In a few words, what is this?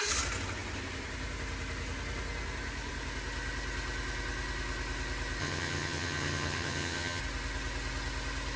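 van engine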